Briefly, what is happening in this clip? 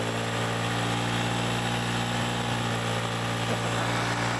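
Honda Vario scooter's single-cylinder four-stroke engine running at a held fast idle while carbon-cleaner tune-up liquid is sprayed into its air intake.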